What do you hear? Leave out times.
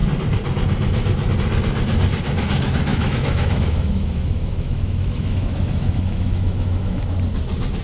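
Santa Fe 3751, a 4-8-4 steam locomotive, running past on the tracks below with its train.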